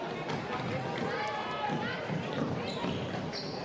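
Basketball being dribbled on a hardwood court, a scatter of bounces under the low murmur of players' and courtside voices in a large hall.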